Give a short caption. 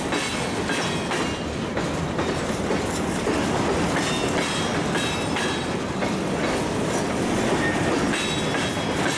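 Empty covered hopper cars of a freight train rolling past close by: steady, loud rumble and clatter of steel wheels over rail joints, with faint high wheel squeal at times.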